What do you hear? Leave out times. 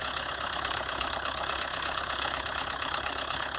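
1983 Volkswagen Quantum's 1.6-litre turbodiesel inline-four idling steadily.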